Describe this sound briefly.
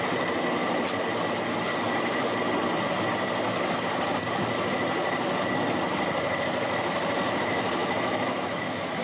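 Rail-mounted golf cart running along the rails: steel wheels rolling on the track with a steady drone and a thin, steady high-pitched whine.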